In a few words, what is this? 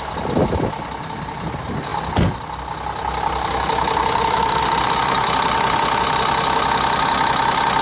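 truck engine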